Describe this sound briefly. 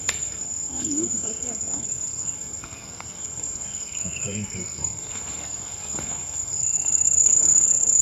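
Insects shrilling.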